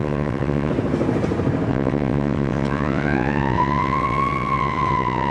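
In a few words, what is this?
siren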